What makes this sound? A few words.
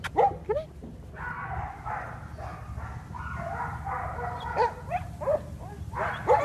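dog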